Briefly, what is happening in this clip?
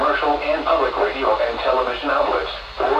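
Speech only: a radio-style alert voice reading a tornado watch statement, telling listeners to stay tuned to NOAA Weather Radio and other news sources for the latest severe weather information.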